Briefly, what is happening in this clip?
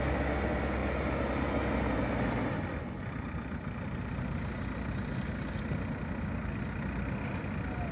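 Diesel engine of an ACE backhoe loader running steadily under load as the machine works with its front loader bucket.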